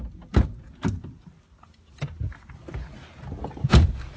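People getting into a car's front seats: a string of knocks and thumps from the car's doors and seats, with rustling between them and the loudest, heaviest thud about three and a half seconds in.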